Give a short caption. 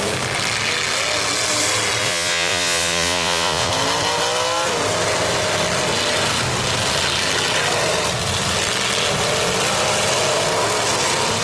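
Several demolition derby cars' engines revving and running at once, loud throughout, their pitch rising and falling over and over.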